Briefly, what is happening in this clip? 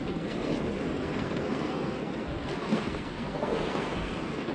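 Sea waves washing and splashing against a rock ledge, with wind buffeting the microphone.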